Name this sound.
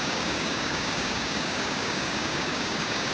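waterfall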